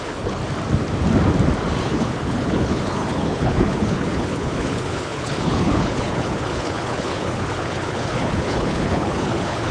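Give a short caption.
A motor yacht running past at speed: a low engine rumble that swells and fades, with the rushing water of its wake and wind buffeting the microphone.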